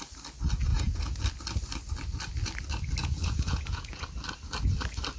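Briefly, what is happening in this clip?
Footsteps through ripe, dry wheat, the stalks brushing and crackling in quick irregular clicks, over uneven low rumbling thuds from the walking.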